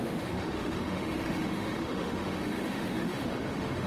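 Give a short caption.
Freight train of covered hopper cars rolling past close by: a steady rumble and clatter of steel wheels on the rails.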